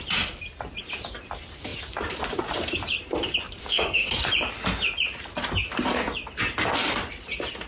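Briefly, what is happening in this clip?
Chickens clucking on and off, mixed with soft knocks and scrapes from a paintbrush and a wooden hive frame being handled.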